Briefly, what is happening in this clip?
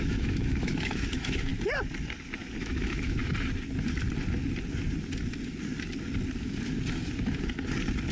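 Lapierre mountain bike ridden along a dirt forest singletrack, heard from a camera on the bike: steady tyre and trail noise with chain and frame rattle and a low wind rumble.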